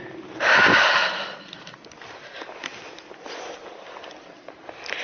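A loud, noisy breath close to the microphone, a sniff or snort lasting under a second, about half a second in. Faint scattered crackles of footsteps on dry grass follow.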